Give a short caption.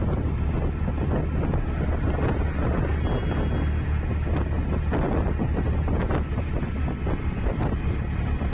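Steady wind rushing over the microphone, with the low rumble of a vehicle's engine and tyres moving at road speed on a highway.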